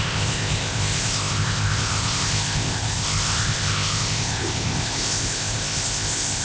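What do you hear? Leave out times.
Pressure washer running steadily: a constant low motor-and-pump hum under an even hiss.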